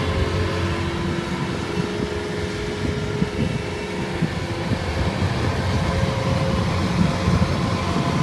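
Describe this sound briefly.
Kubota crawler combine harvester's diesel engine running steadily under load as the machine drives.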